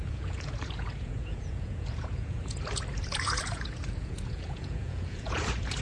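Water splashing and sloshing as people wade chest-deep and drag clumps of water weed through a lake, a few separate splashes over a steady low rumble.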